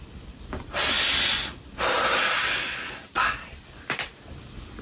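Two soft breaths, the second a longer exhale, followed by a couple of faint clicks of the camera being handled.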